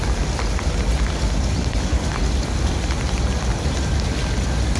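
Rain falling, with scattered short drip taps, over a steady low rumble.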